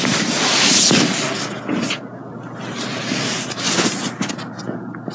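Rustling handling noise from a phone being moved against a hand and bedding, with a louder rustle about half a second in and a few faint clicks.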